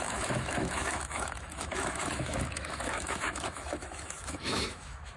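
Clear plastic wrapping around packets of self-adhesive electrode pads crinkling as they are handled and pulled from a hard plastic case, with one louder rustle near the end.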